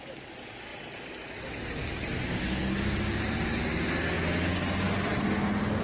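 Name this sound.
car engine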